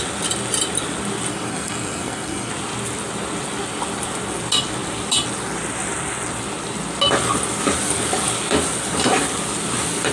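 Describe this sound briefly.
Okra, tomato and mutton sizzling in a metal pot while a steel spoon stirs them, clinking sharply against the pot several times over a steady hiss.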